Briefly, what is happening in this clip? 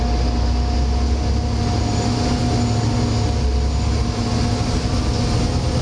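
Volvo B7TL double-decker bus running, heard from the upper deck: the engine and ZF automatic gearbox whine steadily.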